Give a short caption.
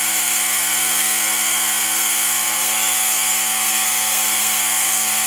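Sandblaster in a blast cabinet: a steady hiss of compressed air and abrasive from the ceramic nozzle, blasting rust and old paint off a steel stove fuel tank, over a constant machine hum.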